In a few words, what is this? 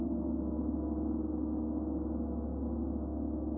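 gong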